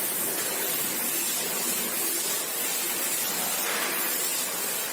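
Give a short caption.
Chalkboard duster rubbing across a chalkboard in repeated wiping strokes, a soft hiss that swells and fades with each stroke.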